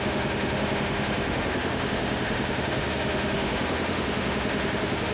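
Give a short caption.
A steady engine-like hum made of several fixed tones over a constant rushing noise, unchanging in level or pitch throughout.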